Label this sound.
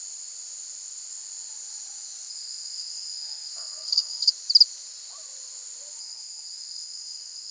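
insect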